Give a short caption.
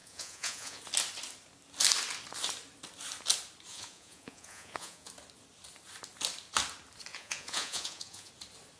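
Hands kneading and pressing a ball of cashew dough on butter paper: the paper crinkles and rustles, with irregular small clicks and taps as the dough is pushed down.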